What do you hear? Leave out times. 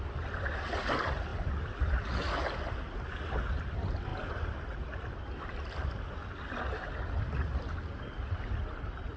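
Small waves lapping and washing over a coarse sand shoreline in repeated soft splashes, with wind rumbling on the microphone.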